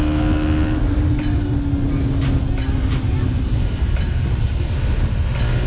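Yamaha MT-125's single-cylinder engine with an Arrow exhaust running at cruising speed, its note sinking slowly as the throttle eases. Heavy wind rush on the rider's microphone runs underneath.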